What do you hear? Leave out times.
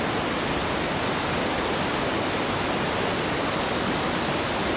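Class IV whitewater rapid rushing over boulders close by, a loud steady wash of water noise.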